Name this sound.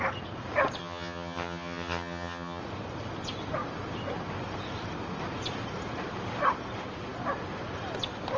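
dog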